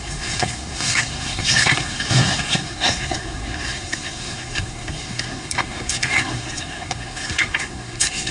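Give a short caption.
Scattered, irregular plastic clicks and rattles from hands handling a removed plastic console tray with its wireless charger module and working wiring connectors and clips loose from it.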